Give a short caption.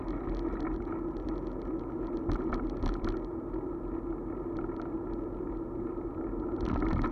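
Bicycle riding noise on a paved city path.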